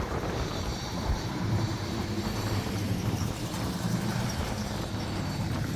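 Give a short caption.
Wind buffeting the microphone over street traffic.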